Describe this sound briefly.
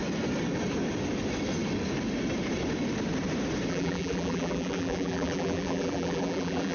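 Freight train cars rolling past at close range: a steady rumble and clatter of steel wheels on the rails.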